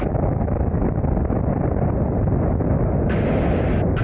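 Steady drone of the Adam A500's twin Continental TSIO-550 piston engines with rushing air, heavy in the low end, on the landing roll of a touch-and-go with power pulled back.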